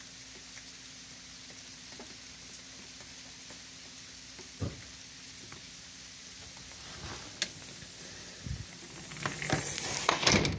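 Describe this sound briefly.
Steady soft hiss of wet snow falling onto leaves and ground, with a faint steady hum beneath it. A few scattered knocks.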